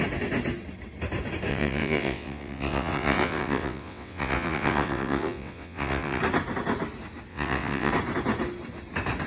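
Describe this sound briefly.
Freight train of covered hopper cars rolling past close by: steel wheels clattering in a quick, uneven clickety-clack over the rail joints and crossing track.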